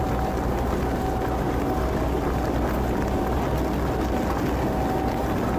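Steady rain with city traffic: a continuous low rumble under an even hiss.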